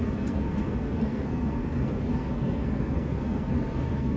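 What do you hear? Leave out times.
Steady cabin noise aboard an Airbus A350 airliner: an even, unchanging low rumble of engines and airflow with a faint steady whine, and a few light clicks.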